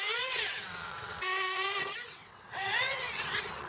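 1:8 scale nitro buggy's small single-cylinder glow-fuel engine revving, its high note rising and falling with the throttle. The note holds steady for a moment about one and a half seconds in, drops away briefly, then climbs again near the end.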